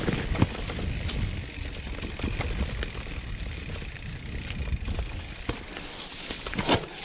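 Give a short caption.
Mountain bike riding down a rough trail over dry leaves and stones: steady tyre noise and a low rumble, with frequent sharp knocks and rattles as the bike hits rocks and bumps.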